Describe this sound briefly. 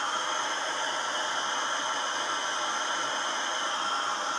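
Camping gas stove burner running with a steady hiss.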